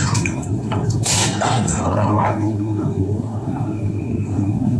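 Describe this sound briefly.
Steel spoon stirring soup in an aluminium pressure cooker: liquid sloshing.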